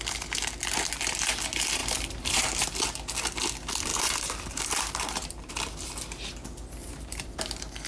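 Foil trading-card pack wrapper being torn and peeled open by hand, crinkling in irregular bunches, with a quieter spell near the end.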